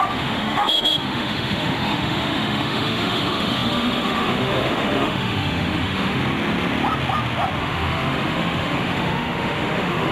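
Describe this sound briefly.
Heavy rain on a wet street with motor traffic running through it: engines going and tyres swishing on the flooded road. A dog barks now and then.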